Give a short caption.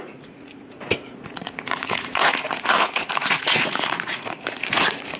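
Trading card pack's foil wrapper crinkling and crackling as it is handled and torn open.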